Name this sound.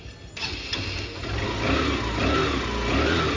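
motorcycle engine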